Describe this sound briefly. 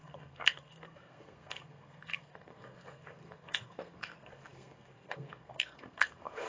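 A person eating rice and chicken curry by hand close to the microphone.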